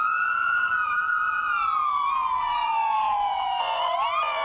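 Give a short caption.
Siren wailing as a motorcade of SUVs passes.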